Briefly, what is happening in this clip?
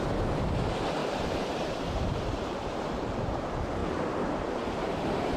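Sea surf washing and foaming over shoreline rocks, with wind buffeting the microphone.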